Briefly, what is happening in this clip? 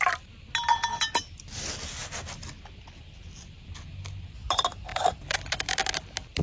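Small metal items clinking and scraping as camp coffee gear, including a stainless steel moka pot, is handled.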